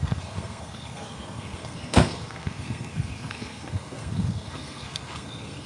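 Footsteps of someone walking, with irregular low thumps and one sharp click about two seconds in.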